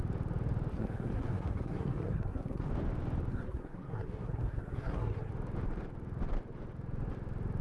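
Royal Enfield Classic 350's single-cylinder engine running steadily as the bike cruises along, with wind noise over the helmet microphone.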